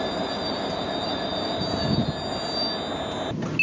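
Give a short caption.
London Northwestern Railway Class 350 Desiro electric train running slowly into the platform, with a high whine and a thin squeal from the wheels and brakes.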